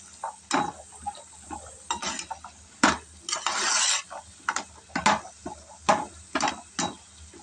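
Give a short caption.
Cashews frying in ghee in a nonstick pan, stirred with a spatula.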